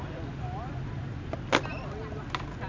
SKATER IN VIETNAM, RECORDING WITH ZOOM H624
France métropolitaine, France, 19 October